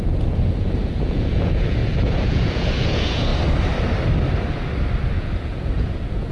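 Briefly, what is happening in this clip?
Wind buffeting the microphone of a camera on a moving bicycle, a steady low rumble with road noise.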